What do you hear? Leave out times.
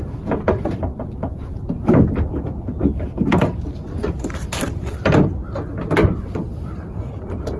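Scattered clicks and knocks of hands and a tool working a Toyota Tundra's plastic headlight assembly loose from its mounts.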